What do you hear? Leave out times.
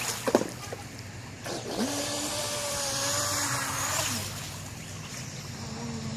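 Brushless electric motor of an Atomik Barbwire 17-inch RC speedboat whining at speed over the hiss of its spray. The pitch falls away and climbs back several times as the throttle is eased off and opened again.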